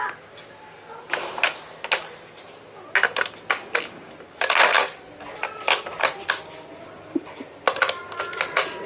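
AA batteries being pressed into the plastic battery tray of a Nerf Elite Stryfe blaster: a string of separate clicks and knocks, the loudest about four and a half seconds in.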